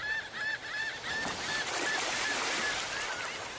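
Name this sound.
ocean waves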